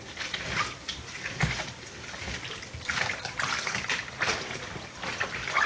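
Hands scrubbing soaked paper against the ridged washboard of a water-filled laundry tub, sloshing and splashing in irregular strokes as the paper is rubbed into pulp for papier-mâché. The strokes get louder and more frequent about halfway through.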